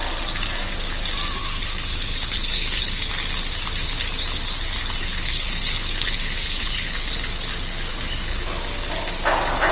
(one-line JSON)
{"title": "金山里6鄰, Guanxi Township - In the old bridge", "date": "2017-08-14 16:43:00", "description": "In the old bridge, birds, Construction beating, river, Binaural recordings, Sony PCM D100+ Soundman OKM II", "latitude": "24.77", "longitude": "121.22", "altitude": "215", "timezone": "Asia/Taipei"}